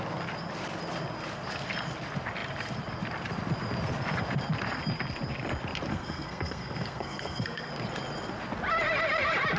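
Horses' hooves knocking irregularly on ground at a walk, then a horse neighing loudly near the end.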